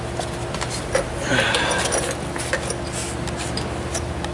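Scattered metallic clicks and clinks of a hand wrench loosening the top caliper bolt on a 1996 Jeep Grand Cherokee's front brake, with a short clattering scrape about one and a half seconds in, over a steady background hum.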